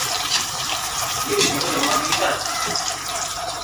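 Battered jackfruit fritters deep-frying in hot oil in a wok: a steady sizzle with many small crackles and pops.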